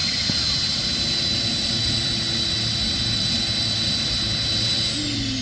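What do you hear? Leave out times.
Model Alouette II helicopter running on the ground with a steady high whine and rotor noise.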